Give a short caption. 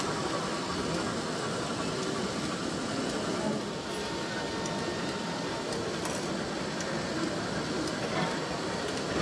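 Model train running on a layout: a steady rattle from its small motor and wheels on the track, with scattered small clicks, over the dense background noise of a busy exhibition hall.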